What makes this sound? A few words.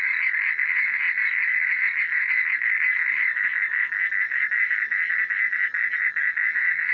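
frog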